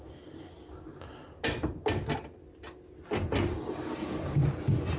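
A wooden pull-out drawer loaded with pots is drawn out on its drawer slides. A few light knocks come about one and a half seconds in, then a rolling, rumbling slide noise with small knocks, and a sharp thump near the end.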